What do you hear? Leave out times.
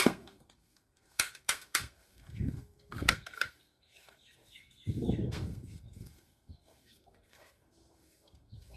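Sharp plastic clicks and snaps from a toy foam-dart pistol being handled and loaded, at irregular spacing, with a few dull thumps.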